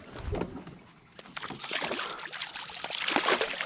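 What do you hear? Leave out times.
A hooked rainbow trout thrashing and splashing at the water's surface beside a kayak as it is brought to the landing net.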